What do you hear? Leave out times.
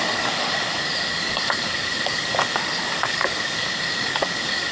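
Insects trilling steadily: a continuous high buzz with a higher, regularly pulsing chirp over it. Scattered small clicks are heard throughout.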